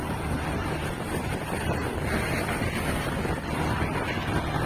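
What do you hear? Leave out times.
Engine of the vehicle carrying the camera running steadily at cruising speed, with wind noise on the microphone.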